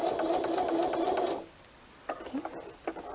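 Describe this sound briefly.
Singer Heavy Duty HD4411 sewing machine running at a steady speed with a fast, even stitch rhythm as it stitches through thick, oiled vinyl layers.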